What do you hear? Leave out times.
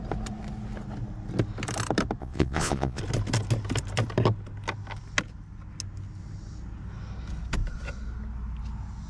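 Hand tools working under a car's dashboard: a socket ratchet and metal tools clicking and clinking in quick, irregular bursts while loosening small bolts, with plastic and wiring rattling, over a steady low hum.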